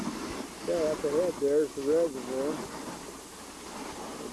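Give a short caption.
Dog sled moving over snow behind its team: a steady low noise of the ride and wind on the microphone.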